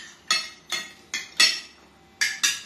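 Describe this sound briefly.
Forks and spoons clinking and scraping against glass plates as two people eat.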